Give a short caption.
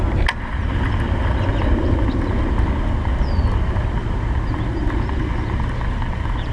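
Wind rumbling on the microphone.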